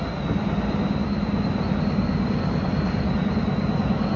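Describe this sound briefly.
Tobu Tojo Line electric commuter train running, heard from inside the passenger car.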